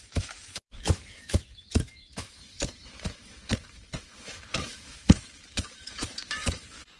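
A hand tool striking wood again and again in a steady series of sharp knocks, about two a second, with a brief break about half a second in.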